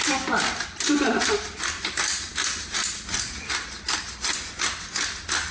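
Black pepper grinder being twisted by hand, giving a quick run of dry clicks, several a second.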